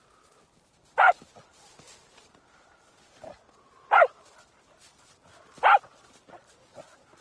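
A Karelian-Finnish laika barking three single sharp barks, a second and a half to three seconds apart.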